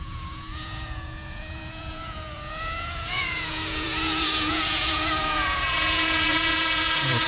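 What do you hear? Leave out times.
Yuxiang F09-S RC helicopter flying.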